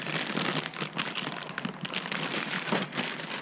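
Clear plastic bag crinkling and rustling in irregular bursts as it is handled, with one sharper knock about two and a half seconds in.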